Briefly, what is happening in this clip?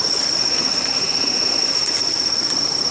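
A stone knocking a wooden stake into the ground: scattered sharp knocks in small clusters, over a steady high-pitched drone of forest insects.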